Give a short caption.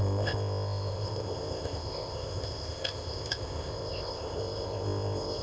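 Outdoor natural ambience.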